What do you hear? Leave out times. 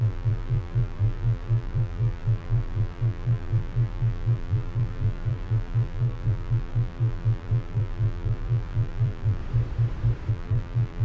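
Brainwave-entrainment 'beat'.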